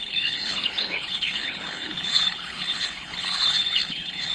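Birds chirping in short calls, over a thin, high steady whine that breaks off and comes back a few times.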